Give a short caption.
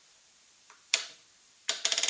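Woodworking clamps being handled on a wooden bench: scattered metal clicks and clatters as bar and spring clamps are picked up, opened and set on the work.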